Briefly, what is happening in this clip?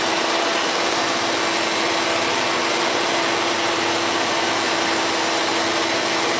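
Electric hand mixer whipping heavy cream in a glass measuring cup.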